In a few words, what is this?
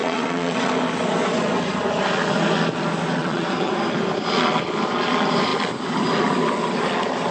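engine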